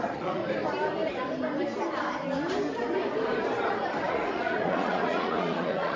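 Many voices chattering at once in a large room: schoolchildren talking over one another, with no single voice standing out.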